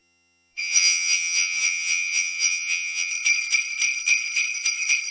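Sleigh bells shaken in a steady rhythm, about five shakes a second, starting about a second in.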